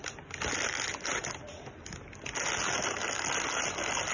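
Clear plastic bag crinkling and rustling as it is handled and pulled open by hand, in irregular bursts that grow louder and more continuous about halfway through.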